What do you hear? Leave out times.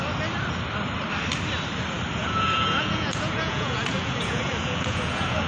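Badminton rackets striking a shuttlecock in an outdoor rally.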